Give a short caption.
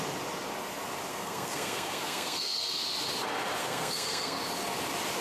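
Factory noise around a robotic welding cell: a steady machine drone broken by several louder clanks from the jig and fixture.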